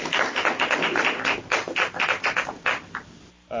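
A small audience applauding: a scattering of separate hand claps that stops about three seconds in.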